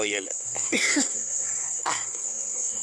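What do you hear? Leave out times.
Crickets trilling in a steady, unbroken high-pitched chorus.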